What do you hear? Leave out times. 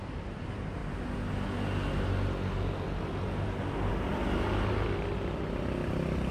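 Steady roadside traffic: motorbikes and cars passing close by, their engines and tyres swelling and fading as each goes past.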